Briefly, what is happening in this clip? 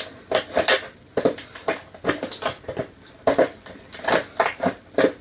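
Plastic and cardboard packaging of a boxed model train wagon being opened by hand.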